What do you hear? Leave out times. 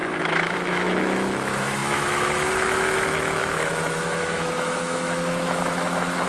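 Mercury 200 outboard motor opening up hard from idle.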